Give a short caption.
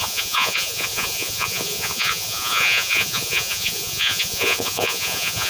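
A person chewing and crunching fried eggplant fritter and rice, close to the microphone. Many short, irregular wet clicks and crunches run throughout.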